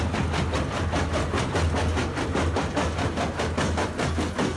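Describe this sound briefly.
CDI C60 PTO-driven jaw crusher running, with a rapid, continual clatter over the steady drone of the tractor driving it.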